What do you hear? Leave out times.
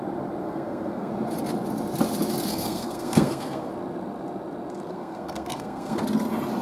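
Giant clams and horned turban shells sizzling as they grill, a steady hiss with a scattering of sharp pops and cracks.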